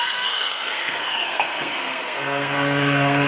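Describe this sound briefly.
Abrasive rubbing and scraping by hand on the red-painted steel blades of an old post hole digger, with a few knocks.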